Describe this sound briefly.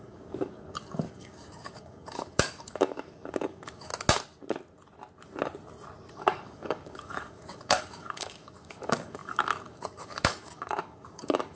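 A fired terracotta clay pot being bitten and chewed: sharp crunches and crackles of the brittle clay breaking between the teeth.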